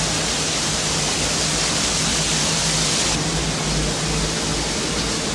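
Steady rushing noise with a low hum beneath it. A brighter hiss on top of it stops abruptly a little over three seconds in.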